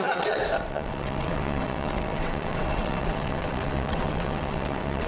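After a moment of voices, the steady drone of a Toyota Land Cruiser HDJ100 being driven takes over about half a second in, heard from inside the cab. It is an even hum of its turbo-diesel engine with road noise.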